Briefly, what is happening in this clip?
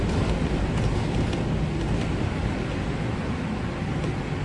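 Volvo 7000A articulated city bus heard from inside the cabin while driving: a steady diesel engine drone with tyre and road noise on a wet road.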